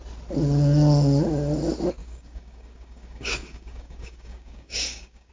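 A sleeping chihuahua-pug mix snoring: one drawn-out pitched snore of about a second and a half near the start, then two short, breathy snores about a second and a half apart.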